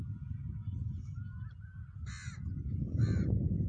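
A bird gives two short, harsh caws, about two and a half and three and a quarter seconds in, over a strong, uneven rumble of wind on the microphone.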